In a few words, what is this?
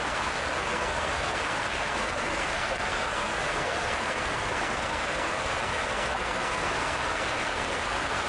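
running water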